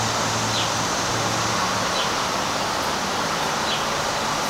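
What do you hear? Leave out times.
Insect chirping outdoors.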